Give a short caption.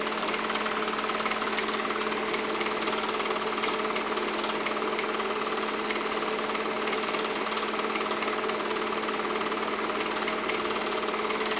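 8mm film projector running steadily: a fast, even mechanical clatter over a constant motor hum.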